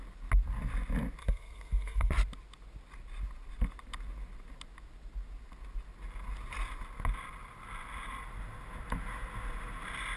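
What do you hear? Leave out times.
Skis sliding through powder snow: a hissing swish that swells and fades with each run of turns, with a few sharp knocks along the way.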